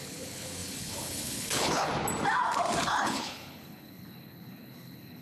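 A gun firing, loud and sudden, about one and a half seconds in, with more sharp sound for about a second and a half after it.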